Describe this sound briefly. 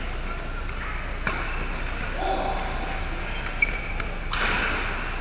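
Badminton rackets striking a shuttlecock during a doubles rally: several sharp smacks.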